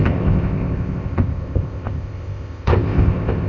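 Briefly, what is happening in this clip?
Aerial fireworks shells bursting.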